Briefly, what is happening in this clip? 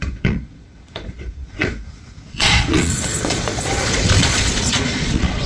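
Phone handling noise as the phone is carried around: a few soft clicks and knocks with near silence between them.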